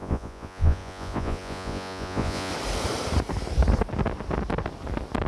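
Surf breaking and washing up a sandy beach, with a louder rush of foam near the middle. Wind buffets the microphone throughout.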